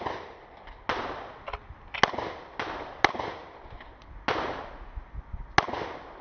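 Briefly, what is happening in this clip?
Handgun shots fired in quick strings at a competition stage.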